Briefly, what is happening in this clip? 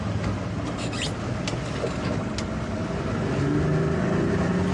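A towboat's engine running at low speed.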